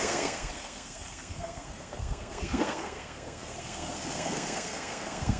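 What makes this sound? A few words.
waves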